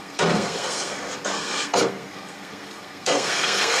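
A long paddle stirring milk in a stainless-steel cheese vat: three sloshing strokes, each starting sharply and fading over about a second, over a faint steady hum.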